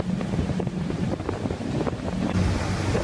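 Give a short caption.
Wind buffeting the microphone over the sea.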